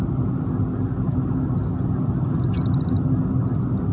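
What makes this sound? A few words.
car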